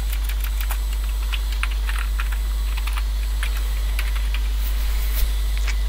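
Computer keyboard being typed on in short, irregular runs of quiet key clicks, over a steady low hum.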